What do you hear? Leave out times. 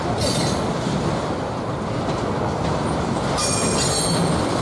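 Freight train of autorack cars rolling past: a steady rumble of steel wheels on rail, broken several times by brief high-pitched wheel squeals.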